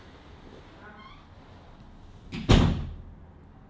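A single loud thump about two and a half seconds in, dying away over about half a second, with a faint brief squeak a second in.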